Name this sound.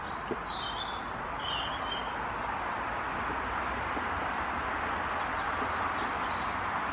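road traffic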